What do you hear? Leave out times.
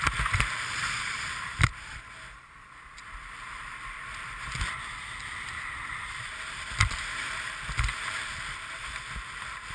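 Snowboard sliding and carving down a snowy slope.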